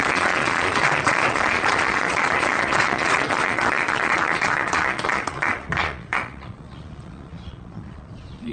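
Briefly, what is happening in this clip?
Audience applauding.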